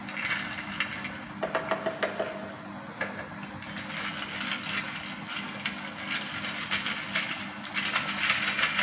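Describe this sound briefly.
Irregular clatter, knocks and scraping as a hand works a metal vessel in blue plastic drums, over a faint steady hum.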